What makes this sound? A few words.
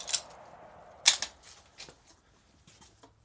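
rifle bolt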